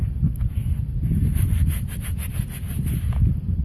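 Gloved fingers rubbing and scraping in loose, damp soil and over a small round find just dug from it, a run of short scratchy strokes, with a steady low rumble of wind on the microphone.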